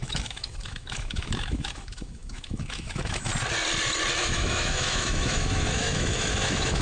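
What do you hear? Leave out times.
Electric downhill mountain bike rolling fast down a rough dirt trail: steady rumble and rattle of tyres and frame over the gravel, with wind on the microphone.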